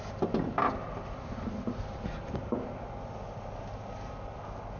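Light metallic knocks of a front sway bar bumping against suspension parts as it is worked out from under the car: a couple in the first second and one sharper knock a little before three seconds in, then only a faint steady hum.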